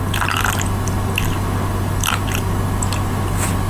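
Scattered soft crackles and light clicks as slime egg activator granules are sprinkled into a bowl of white glue mixture, over a steady low hum.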